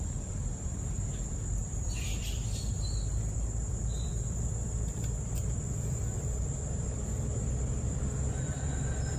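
A steady high insect drone over a constant low rumble of wind on the microphone, with a few faint short chirps.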